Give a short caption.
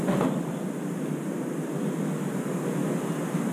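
Steady low rumble of urban background noise.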